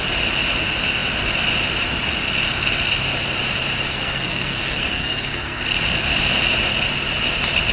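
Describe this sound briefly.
A small vehicle's engine runs steadily as it rides along a gravel road, under a constant hiss of road and wind noise.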